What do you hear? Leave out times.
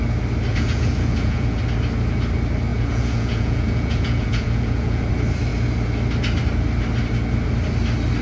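Steady low machine hum that does not change over the whole stretch, with faint light clicks now and then.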